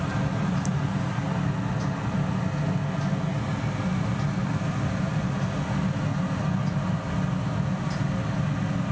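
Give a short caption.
A steady low roar with a constant hum running under it, from the stall's gas-fired griddle, with a few faint clicks.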